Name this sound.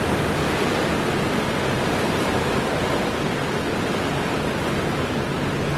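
sea waves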